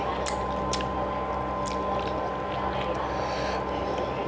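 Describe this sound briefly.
A person eating fish curry and rice by hand: chewing and mouth smacks, with fingers mixing the rice and curry on the plate.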